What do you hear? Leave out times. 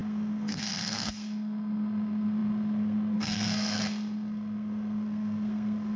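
Arc welding on a steel wheel rim.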